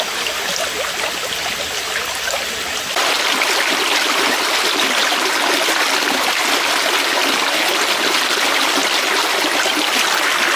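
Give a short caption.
A stream running steadily.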